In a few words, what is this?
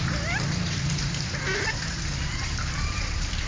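animal calls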